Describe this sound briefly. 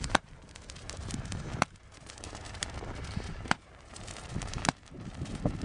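Consumer fireworks shooting up into the sky.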